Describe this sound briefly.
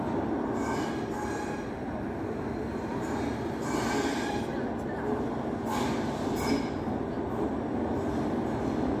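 Shatabdi Express train arriving along a station platform behind an electric locomotive: a steady rumble of wheels on rail that grows louder as the locomotive and coaches roll past.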